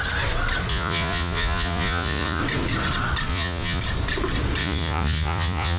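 Rapid, even knocks of butchers' cleavers chopping goat meat on a wooden block, about four or five strokes a second, over a steady low engine hum.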